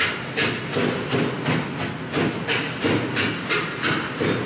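Chef's knife chopping food on a plastic cutting board: a quick, steady run of knocks, about two to three strokes a second.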